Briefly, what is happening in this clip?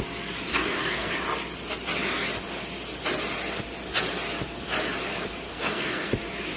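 Shark Stratos bagless upright vacuum running with suction through its hose and handle while it is worked over a fabric couch.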